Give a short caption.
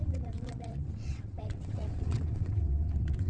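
Steady low rumble of a moving car heard from inside the cabin.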